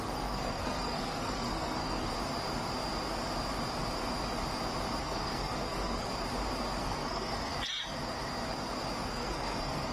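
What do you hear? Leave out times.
Steady in-flight noise on a Boeing 737-700 flight deck.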